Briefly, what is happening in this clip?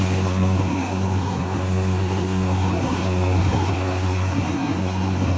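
Kubota combine harvester's diesel engine running steadily under load as it harvests rice in soft, muddy ground: a deep, even drone that slowly grows quieter as the machine moves away.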